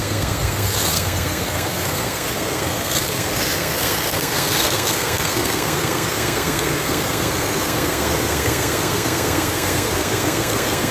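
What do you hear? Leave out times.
Stream water spilling over a low concrete weir and falling into the channel below: a steady rush of water.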